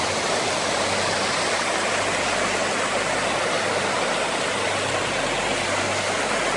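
Snowmelt mountain stream rushing hard over rocks in a steady, unbroken noise.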